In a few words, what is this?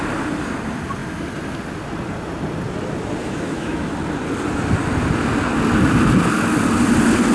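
siren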